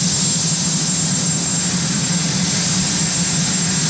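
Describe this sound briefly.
Turbine engines of the Marine One helicopter, a Sikorsky VH-3 Sea King, running steadily on the ground: a constant high whine over a deep, even hum.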